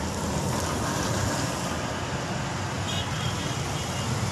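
Steady road traffic noise, with a brief faint high tone about three seconds in.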